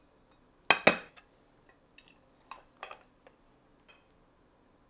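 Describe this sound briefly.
Kitchen dishes and utensils being handled: scattered light taps and clicks.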